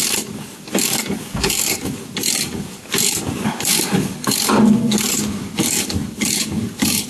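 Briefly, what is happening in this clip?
Hand ratchet wrench clicking in repeated short strokes, loosening a shock absorber mounting nut.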